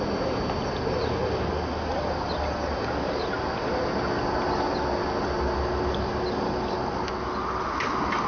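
Steady outdoor background noise at a railway station, with faint indistinct sounds and a few sharp clicks about eight seconds in.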